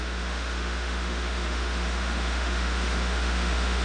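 Steady low hum with an even hiss behind it, holding level throughout, with no other event.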